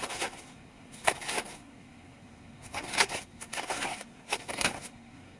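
Crinkling of thin plastic wrappers being peeled off individually wrapped processed cheese slices, in about five short bursts.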